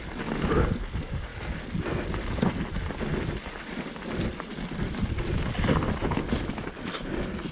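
Mountain bike rolling downhill over a rocky dirt trail covered in dry leaves: tyres crunching over stones and leaves and the bike rattling, with many quick sharp knocks.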